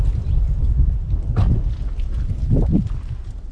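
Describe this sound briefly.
Wind buffeting the microphone with a steady low rumble, over irregular footsteps on a concrete walkway.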